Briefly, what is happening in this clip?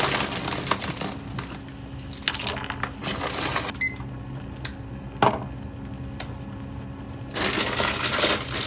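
Household handling noises: three stretches of rustling, scraping noise and three sharp clicks or knocks.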